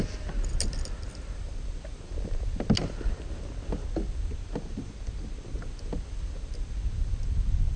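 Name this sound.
fishing tackle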